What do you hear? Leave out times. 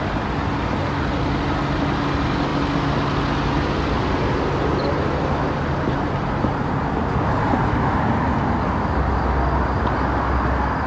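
Steady low rumble of road traffic.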